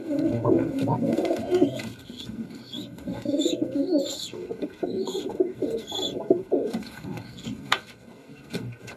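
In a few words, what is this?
pigeon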